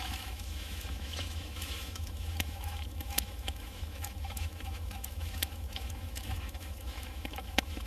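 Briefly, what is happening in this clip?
Nuts being stirred in a frying pan with a wooden spoon over a campfire, caramelising in honey: light scraping and faint sizzling, with irregular sharp clicks and taps.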